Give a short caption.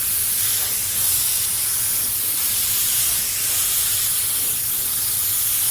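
DeVilbiss TE20 paint spray gun spraying onto a car panel.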